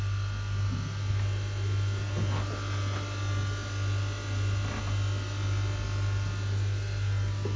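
Steady machinery drone in a motor yacht's engine room: a strong low hum with many steady higher tones, swelling and fading about once a second. A few faint knocks sound over it.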